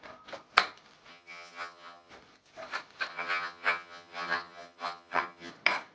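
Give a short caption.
Stone pestle (ulekan) grinding and scraping sambal in a volcanic-stone mortar (cobek), working tamarind into the chilli paste: rapid, repeated gritty scraping strokes with sharp stone-on-stone knocks.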